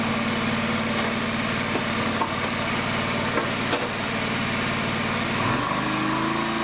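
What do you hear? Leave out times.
John Deere 425 garden tractor's 20-horsepower Kawasaki engine running steadily.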